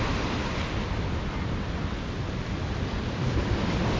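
Rough, fast-flowing seawater rushing and washing, with wind buffeting the microphone.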